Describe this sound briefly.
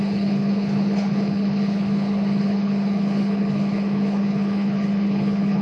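Steady hum of a rolled ice cream machine's refrigeration unit running under its cold steel pan.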